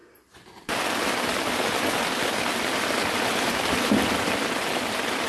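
Steady rain falling, an even hiss that cuts in suddenly under a second in after a moment of silence, with one short low knock about four seconds in.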